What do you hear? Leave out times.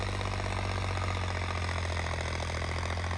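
John Deere tractor's diesel engine running steadily under load while pulling a cultivator through ploughed soil.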